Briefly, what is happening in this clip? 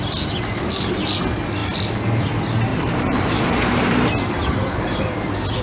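Small birds chirping in quick, scattered calls over a steady faint outdoor background.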